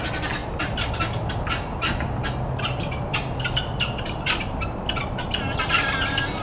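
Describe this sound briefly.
Farm poultry calling.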